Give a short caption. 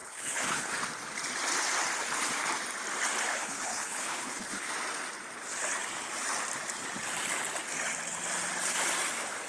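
Wind and small waves lapping at a river bank make a steady rushing hiss that swells and eases.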